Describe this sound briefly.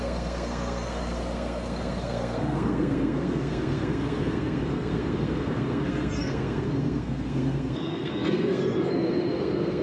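Gas forge burner running steadily.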